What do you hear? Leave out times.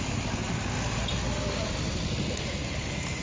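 Distant Airbus A350 jet engines running steadily at low thrust as the airliner taxis, a constant rumble and hiss with a few faint clicks.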